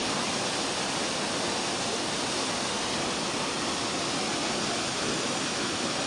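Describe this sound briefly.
Tall waterfall plunging down a cliff face: a loud, steady rush of falling water that doesn't change.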